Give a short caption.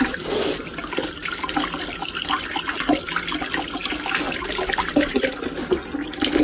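Kitchen faucet running into a sink while hands are washed under the stream, with small splashes and rubbing.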